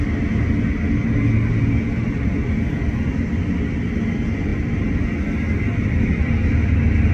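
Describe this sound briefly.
Boeing 747's four jet engines running at taxi power.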